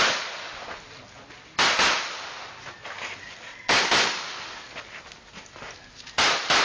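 Pistol shots fired in quick pairs a couple of seconds apart, then four fast shots near the end: a shooter engaging targets on an IPSC Standard-division stage.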